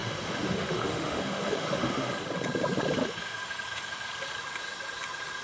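Underwater recording: a scuba diver's regulator exhaust releases a crackling rush of bubbles for about three seconds, cutting off suddenly, over a steady hiss and a faint constant whine.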